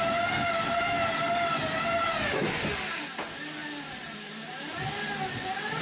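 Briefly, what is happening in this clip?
Cycling rollers spinning under a road bike's tyres: a steady whine over a rumble, its pitch wavering slightly with the pedalling.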